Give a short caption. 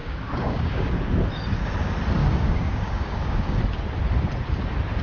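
Wind noise on the microphone of a camera riding on a moving bicycle, over city street traffic.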